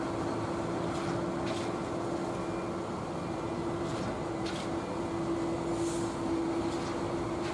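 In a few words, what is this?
concrete pump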